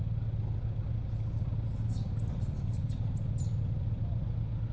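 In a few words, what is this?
engine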